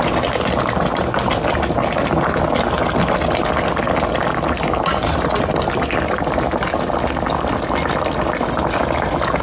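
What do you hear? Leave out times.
Tomato sauce with salted tilapia and African eggplants bubbling steadily in a stainless steel pot, with a few light clicks now and then.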